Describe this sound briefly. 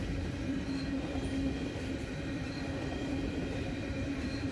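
Freight cars of a long mixed train (tank cars, covered hoppers, gondolas and autoracks) rolling slowly past close by: a steady rumble of steel wheels on rail with a constant low hum.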